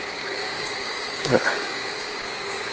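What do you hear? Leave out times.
Steady chorus of night insects over a constant hiss.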